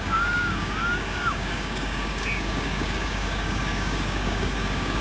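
Massey Ferguson 385 tractor's four-cylinder diesel running steadily under load, driving a 60-blade rotavator through dry soil in fourth low gear. A brief wavering whistle-like tone sounds in the first second and a half.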